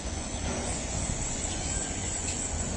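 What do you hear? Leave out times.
Insects chirring in a steady, high-pitched drone over a low, steady rumble, with a few faint ticks.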